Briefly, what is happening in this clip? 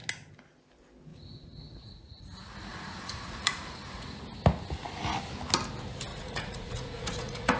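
Scattered light clicks and taps of small parts and tools being handled on a workbench, over a faint low hum.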